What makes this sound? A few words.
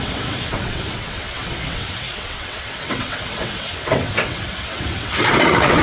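hammer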